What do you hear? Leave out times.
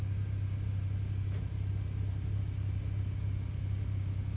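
Car engines idling nearby, a steady low rumble that holds even throughout.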